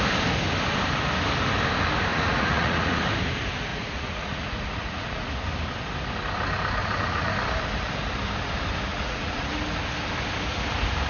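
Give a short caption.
Scania R560 tractor unit's V8 diesel engine running as the truck drives around on wet tarmac, under a steady hiss of tyres on the wet surface and rain.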